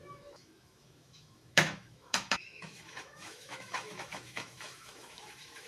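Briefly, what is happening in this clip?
A small wire whisk beating eggs and milk in a plastic bowl.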